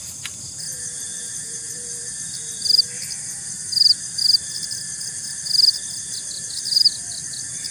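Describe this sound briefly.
Night insect chorus: a steady high buzzing of crickets.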